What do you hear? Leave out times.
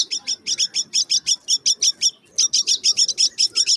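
Common myna nestlings begging: long runs of rapid, high, scratchy chirps with short breaks.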